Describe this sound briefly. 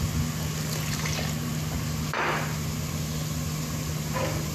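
A pan of food cooking on the stove: a steady sizzling hiss over a low, steady hum, with three short stirring swishes.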